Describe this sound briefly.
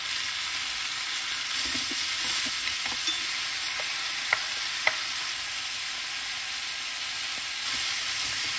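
Food sizzling in a hot frying pan.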